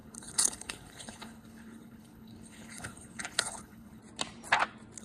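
Paper pages of a lab manual being handled and shifted: a few short rustles, the clearest about half a second in and near the end, with small clicks between, over a faint steady hum.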